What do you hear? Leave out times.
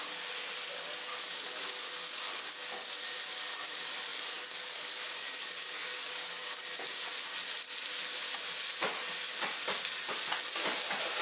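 Sliced vegetables (green pepper, carrot, onion) sizzling as they stir-fry in a wok over a gas burner. A steady hiss runs throughout.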